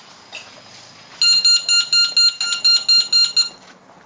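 Shop anti-theft security gate alarm beeping rapidly, about five beeps a second for some two seconds, starting about one and a half seconds in: tagged, unpaid goods are being carried out through the exit gates.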